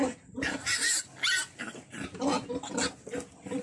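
Newborn piglets squealing and grunting while being handled: a quick run of short calls, with the shrillest squeals about a second in.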